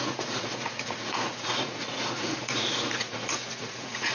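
Metal fork and tongs clicking and scraping on a ceramic plate while mashing fried liver into granules, in irregular light taps with a few sharper clicks.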